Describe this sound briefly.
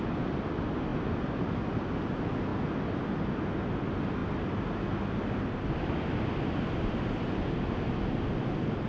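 Ocean surf breaking and washing in as a steady rush of noise, with wind buffeting the microphone.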